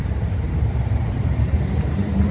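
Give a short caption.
Steady low rumble of a diesel truck engine idling.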